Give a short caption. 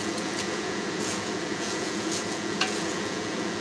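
A wooden spoon stirs and turns chopped cabbage, onion, tomato and oxtail in a non-stick pot. The spoon knocks sharply against the pot now and then, at irregular times, over a steady hum.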